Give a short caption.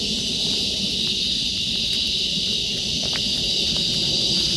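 Steady, unbroken high-pitched chorus of insects singing, over a low uneven rumble of wind and walking noise.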